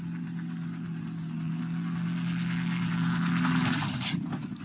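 Light gyroplane's engine running steadily at takeoff power, growing louder, then a burst of crashing noise about four seconds in as the gyroplane tips over, and the steady engine note stops.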